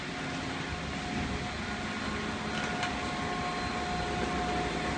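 Steady mechanical hum with a faint high whine, and a couple of faint clicks about three seconds in.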